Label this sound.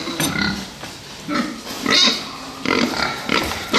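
pig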